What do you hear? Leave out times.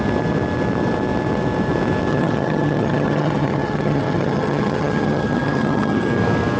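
Radio-controlled 3D aerobatic model airplane's motor and propeller running steadily, heard from a camera mounted on the plane: a loud, steady whine over rushing wind on the microphone.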